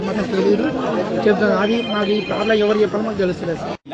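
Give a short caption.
A man speaking Telugu into an interview microphone, with a telephone ringing in the background.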